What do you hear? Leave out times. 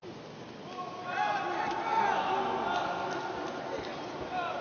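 Steady hall background noise.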